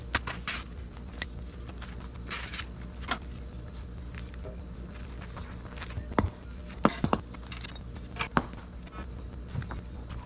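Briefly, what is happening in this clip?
A steady, high insect chorus, with sharp clicks or knocks at irregular intervals, a dozen or so in all.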